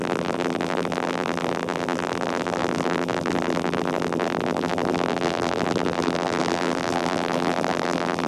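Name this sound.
surf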